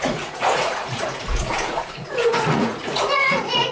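Bathwater splashing and sloshing in irregular bursts as a small child moves about in the tub. Near the end the child gives a short, high-pitched vocal sound.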